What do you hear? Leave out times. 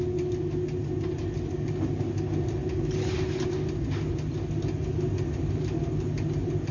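Cab noise of a VL10 electric locomotive under way: a steady hum and rumble from the running locomotive and its wheels on the rails.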